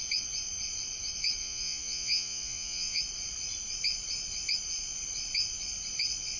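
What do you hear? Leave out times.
Steady night chorus of rainforest insects.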